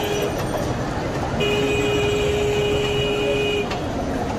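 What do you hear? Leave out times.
A horn sounding in long, steady blasts.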